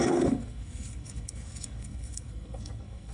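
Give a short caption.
Homemade glue slime, still a little sticky, being pulled from a bowl and kneaded by hand: rubbing and squishing.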